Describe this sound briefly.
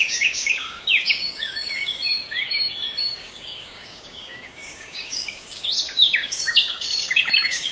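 Birds chirping.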